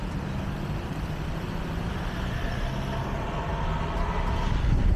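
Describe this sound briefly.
Road traffic running past over a steady low rumble.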